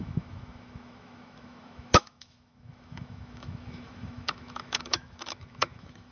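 Weihrauch HW100 .22 pre-charged air rifle firing once: a single sharp crack about two seconds in. A run of sharp clicks follows a few seconds later.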